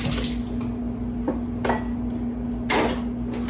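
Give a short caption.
Kitchen faucet running into the sink while dishes are rinsed by hand.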